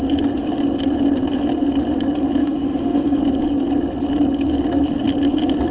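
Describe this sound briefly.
Steady loud drone and low rumble picked up by a camera mounted on a moving bicycle's handlebar: wind and ride vibration on the microphone, with a constant hum running through it.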